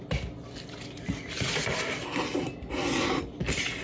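Opened plastic hot dog package crinkling and rustling in spells as it is handled, with one sharp knock about a third of a second in.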